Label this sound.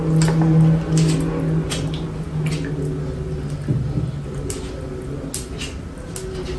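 spatula in pan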